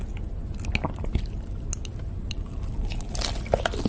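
Close-miked crunching of a bite into a sauce-glazed fried chicken drumstick, with dense crackling starting about three seconds in. Before it, scattered faint clicks.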